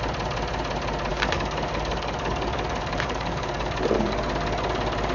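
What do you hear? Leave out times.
Old tractor engine running steadily while working its front loader.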